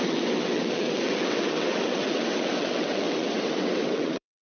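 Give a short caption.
Ocean surf breaking and washing up the beach, a steady rush that swells and eases.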